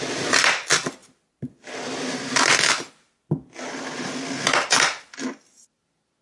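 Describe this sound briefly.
A knife slicing down through a packed kinetic sand cake, cut after cut.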